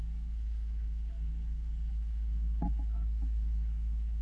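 Boat engine running steadily at trolling speed, a low even drone. About two-thirds of the way through there is a single sharp knock.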